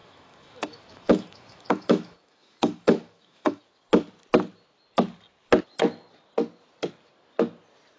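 Small hatchets chopping into a thin fallen tree trunk: sharp, irregular blows about two a second. From about two and a half seconds in, two hatchets strike in turn, so the blows often come in close pairs.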